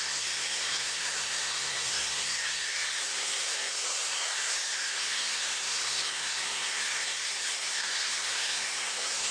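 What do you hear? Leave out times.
Electric angle grinder with an abrasive disc grinding a monkeypod wood carving blank: a continuous rasping hiss over the motor's whine, which wavers in pitch as the disc is pressed into the wood and eased off.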